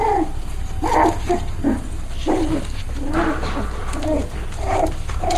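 Cavalier King Charles Spaniel puppies yipping and whining as they play, a run of short, high calls that rise and fall, about one or two a second.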